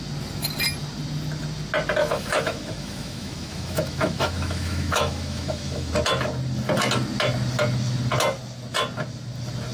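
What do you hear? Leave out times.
Wrench and socket clicking and metal tools clinking in scattered short bursts while a deck-height adjustment bolt is worked loose.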